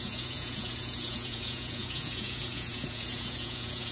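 Bathroom sink faucet running a thin, steady stream of hot water into the basin.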